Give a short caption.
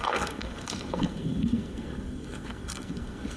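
Hard plastic toy garbage truck and toy dumpster being handled: scattered clicks, knocks and rattles of plastic parts, in irregular clusters.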